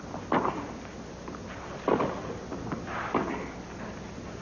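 Tennis ball struck back and forth with racquets in a baseline rally on clay: three sharp hits about a second and a half apart, with fainter ticks between them.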